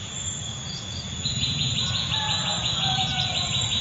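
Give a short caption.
Insects shrilling steadily at several high pitches.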